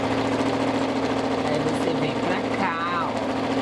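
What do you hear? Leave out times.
Brother NQ470 domestic sewing machine stitching fast and steadily in free-motion quilting, its motor humming under the rapid needle action of the spring-loaded free-motion foot.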